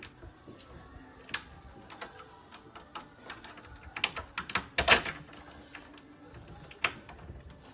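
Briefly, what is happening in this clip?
A ceiling fan being handled and bolted to its metal wall bracket.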